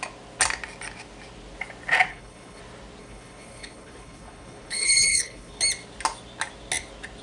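Light clicks and knocks of a vintage padlock and a small metal bench vise being handled, as the lock is set into the vise jaws. About four and a half seconds in, a short, steady high-pitched tone sounds for half a second.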